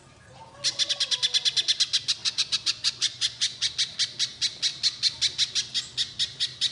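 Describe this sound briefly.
Little spiderhunter (pijantung pisang) singing in long runs of rapid, sharp repeated notes.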